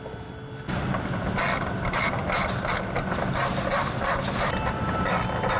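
Socket ratchet wrench clicking as it tightens the nuts holding down a Mustang GT's plastic engine cover, starting about a second in as a run of quick clicks, about three or four a second.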